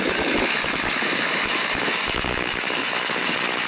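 Slipstream wind buffeting and crackling on the microphone over the steady drone of a Tiger Moth's de Havilland Gipsy Major four-cylinder inverted inline engine in cruise flight.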